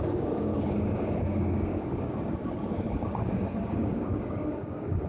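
Steady rumble of city street traffic, with the adhan from the Masjid al-Haram's loudspeakers faint beneath it.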